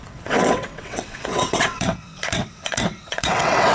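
A few sharp metallic clicks, then a handheld gas torch catches and burns with a steady hiss starting near the end.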